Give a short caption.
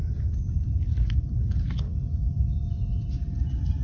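Light crunching footsteps and rustling in dry grass as a leashed dog and its walker move along, with scattered crackles over a steady low rumble.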